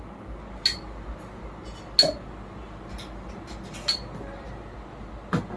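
Handling noise from a speargun with a spinning reel: scattered sharp clicks and knocks, about six of them, a second or so apart, the last two as the gun is laid down on the counter.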